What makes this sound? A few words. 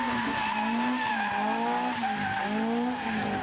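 drift car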